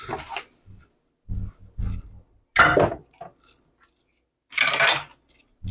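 Kitchen utensils and dishes clattering and clinking on a countertop as they are moved aside: three short clatters, the loudest about two and a half seconds in, with a few soft thumps between.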